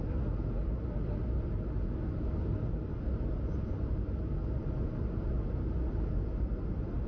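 Steady low rumble inside the passenger cabin of an Airbus A220-100 in its climb: its Pratt & Whitney PW1500G geared turbofans at climb power and air rushing past the fuselage.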